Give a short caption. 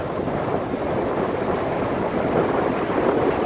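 Wind rushing over the microphone of a camera on a moving bicycle.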